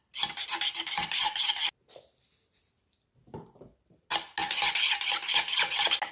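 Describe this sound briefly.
Metal spoon stirring a thick yogurt sauce in a bowl.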